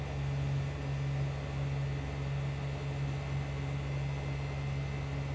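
Steady motor hum: a constant low drone with an even hiss over it.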